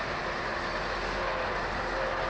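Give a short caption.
Articulated lorry's diesel engine running steadily at low speed through a tight turn, heard from inside the cab.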